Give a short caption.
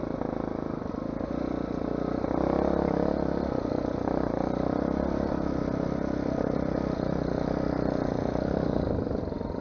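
Off-road vehicle engine running steadily while riding a trail, with rattling and clatter over the rough ground.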